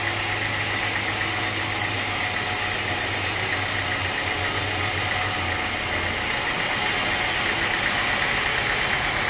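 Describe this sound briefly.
Sawmill machinery running steadily: a constant engine-like hum with a steady higher whine over it, unchanging throughout.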